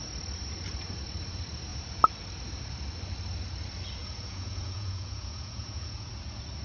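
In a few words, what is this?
insects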